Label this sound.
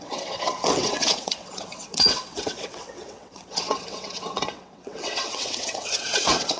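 handling clatter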